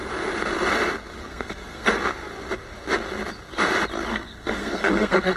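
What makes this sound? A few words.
radio static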